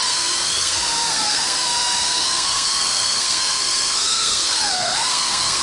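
GEPRC CineLog35 V2 cinewhoop's brushless motors and propellers whining, heard close from the drone's onboard camera. The pitch wanders with the throttle, dips sharply about four and a half seconds in, then rises again.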